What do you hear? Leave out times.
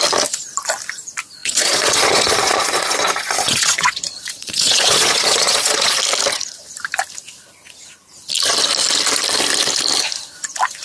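Fresh cow's milk being poured in repeated pours from a steel cup through a plastic funnel into a bottle.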